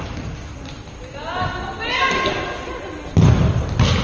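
A futsal ball struck hard once about three seconds in, a loud thud that rings around the sports hall, with a smaller knock at the end. Before it, a player shouts a call.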